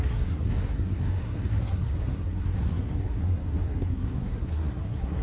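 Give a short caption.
BNSF double-stack intermodal freight train's loaded well cars rolling past: a steady, deep rumble of steel wheels on the rails.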